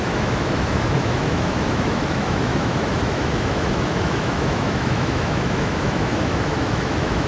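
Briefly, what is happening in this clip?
Mountain stream rushing over rocks in a small cascade, a steady, even sound of running water that starts suddenly.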